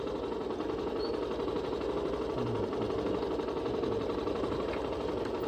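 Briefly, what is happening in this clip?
Motorcycle engine running steadily at low speed on a rough dirt track, an even, fast chugging with no change in pace.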